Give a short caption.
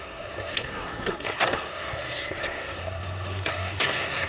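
Skateboard wheels rolling on concrete, with several sharp clacks of the board popping and landing.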